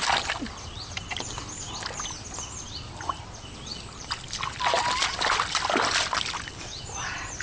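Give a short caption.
Bare feet wading in a shallow muddy pond and hands sloshing and splashing in the water, in irregular bursts.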